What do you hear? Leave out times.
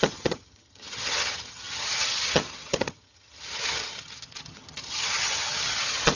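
Aerial fireworks.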